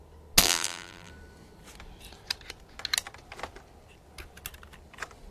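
A single shot from a .22 Niksan Ozark TW pre-charged pneumatic air rifle, a sharp crack with a short ringing tail, about half a second in. It is followed by a scatter of light clicks and knocks as the rifle is handled.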